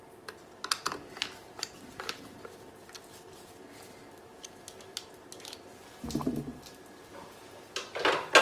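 Light, scattered clicks and scrapes of a hand screwdriver turning the fixing screws of a metal switch base plate on a wall box. A louder rustle of handling comes about six seconds in, and the loudest one near the end.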